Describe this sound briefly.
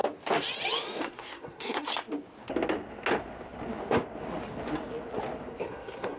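Plastic clicks, knocks and scraping as the outer casing panel of a Daikin wall-mounted air-conditioner indoor unit is unclipped and pulled off.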